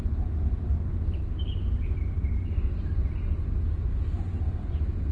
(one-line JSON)
{"title": "Dayong Rd., Yancheng Dist. - Pigeon", "date": "2014-05-14 06:34:00", "description": "Birds singing（Pigeon, At the intersection, Sound distant fishing, People walking in the morning, Bicycle", "latitude": "22.62", "longitude": "120.28", "altitude": "1", "timezone": "Asia/Taipei"}